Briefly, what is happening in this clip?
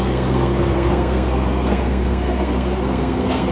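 Steady drone of paint-booth machinery while LPG cylinders are spray-painted, a low hum under a continuous hiss.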